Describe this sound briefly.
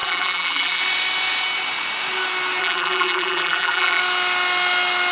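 Hand-held plunge router running at full speed, its bit cutting a carved flower pattern into a wooden board.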